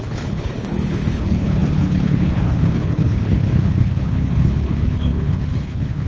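Low engine rumble of a passing motor vehicle, swelling about a second in and easing off near the end.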